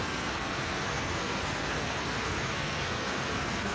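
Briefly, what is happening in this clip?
Steady rush of water pouring over a dam, an even, constant noise.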